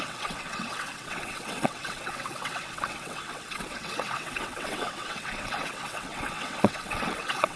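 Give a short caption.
Kayak paddling at sea: a double-bladed paddle dipping and pulling through the water beside an inflatable drop-stitch kayak, with steady swishing and splashing of water and a few sharp knocks now and then.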